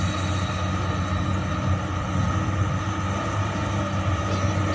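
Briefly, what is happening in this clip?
Hydraulic crawler excavator's diesel engine running steadily under load as the arm digs into the earth and lifts a full bucket.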